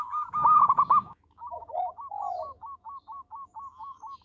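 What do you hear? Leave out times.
Zebra dove (perkutut) cooing: repeated phrases of quick, rolling notes at one pitch, each phrase ending in a few lower notes, with short pauses between phrases.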